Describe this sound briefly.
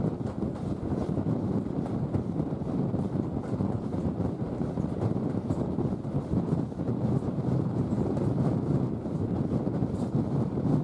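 Heritage steam train hauled by LMS Ivatt tank engine 41312, heard through an open coach window just behind the locomotive: a steady rumble of wheels on rail as the train runs at speed.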